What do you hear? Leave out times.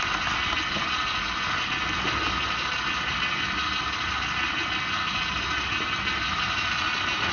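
Vertical slow juicer's geared motor and auger running steadily, crushing carrots and celery fed down the chute: a steady mechanical whine with a few faint clicks.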